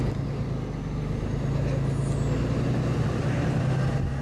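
Bus engine running steadily at low revs, a low hum.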